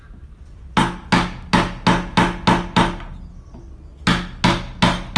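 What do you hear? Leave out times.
Wood chisel being struck to chop out the throat of a wooden hand-plane body.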